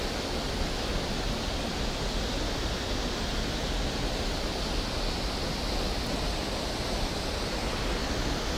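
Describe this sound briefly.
Steady rush of a waterfall and the river water below it: an even, unbroken hiss.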